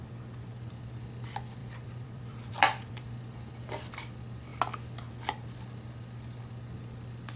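A few light knocks and clacks of small plastic bowls being handled and stacked, the loudest about two and a half seconds in, over a steady low hum.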